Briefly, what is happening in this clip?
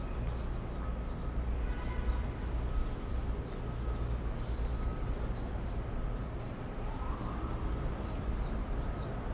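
City street ambience.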